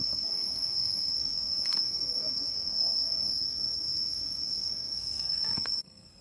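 Loud, steady, high-pitched drone of insects in the orchard trees. It drops suddenly to a faint level about five and a half seconds in.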